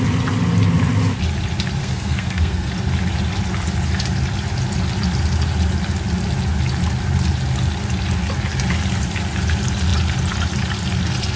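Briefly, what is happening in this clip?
Hot oil sizzling and bubbling around breaded corn dogs shallow-frying in a pan, with many small crackles and spatters.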